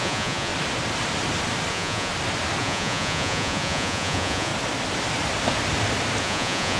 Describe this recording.
Baltic sea shore, recorded from the top of a derelict coastal defence battery. Recorded with ZOOM H5 and Rode NTG3b.